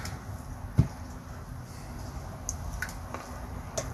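Folding knife handled and lifted off a bamboo mat: one sharp knock about a second in, then a few faint ticks, over a low steady room hum.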